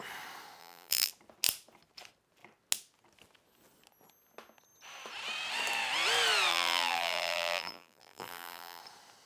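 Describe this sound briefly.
A cordless drill driver whirring in two runs on a large lag screw in a wooden beam.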